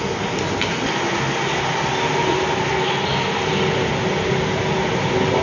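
Steady rushing background noise with a faint constant hum, and a small click about half a second in.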